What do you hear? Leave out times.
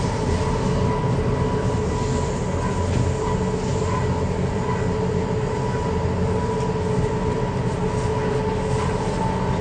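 Interior of an electric commuter train running along the line.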